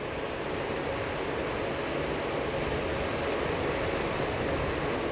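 JR 381 series electric train running past at low speed, a steady rumble that grows gradually louder as the leading car approaches.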